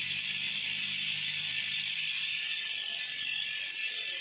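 Freehub of a carbon road wheel's rear hub ratcheting as it spins freely: the pawls clicking so fast they blur into a dense buzz, easing off a little about two and a half seconds in.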